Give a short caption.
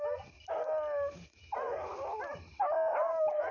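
Rabbit dogs baying on a rabbit's track: about five long bawls, one after another.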